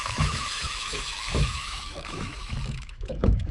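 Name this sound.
fishing reel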